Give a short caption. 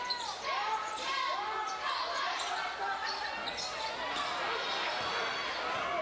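Live college basketball play on a hardwood court.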